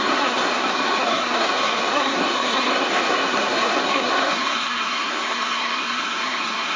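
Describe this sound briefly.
Milling machine spindle running with a steady motor whine.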